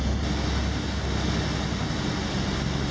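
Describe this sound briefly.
Passenger boat under way: its engine drones steadily, with a low hum under the constant rush of water from the wake.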